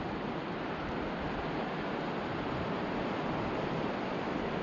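Steady, even rushing noise with no rise or fall.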